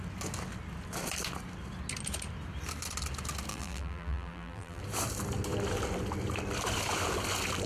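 A hooked carp splashing and thrashing at the surface close to the bank as it is played and netted. Clusters of sharp clicks come in the first half, and the splashing grows louder from about halfway.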